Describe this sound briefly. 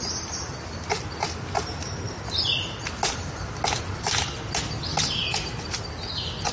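Pileated woodpecker hammering and chiselling into a tree trunk at the edge of a large excavated hole: single hard knocks at an uneven pace, sometimes in quick clusters, not a steady drumming roll.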